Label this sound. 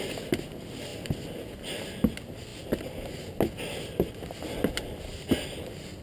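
footsteps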